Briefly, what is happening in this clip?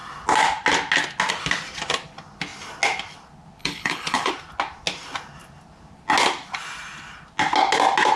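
Metal spoon scraping thick Greek yogurt out of a plastic tub and clicking against its sides, with several clusters of rapid, heavier knocks as the spoon is tapped against the plastic containers.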